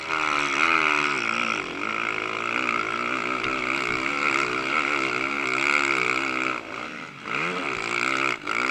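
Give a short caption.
Can-Am DS450 race quad's single-cylinder four-stroke engine at racing speed, its revs rising and falling repeatedly as the throttle is opened and closed.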